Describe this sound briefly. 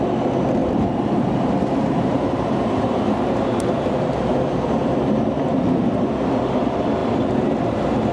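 Car driving: steady engine hum and tyre and road noise.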